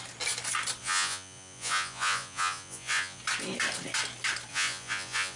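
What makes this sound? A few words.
spray bottle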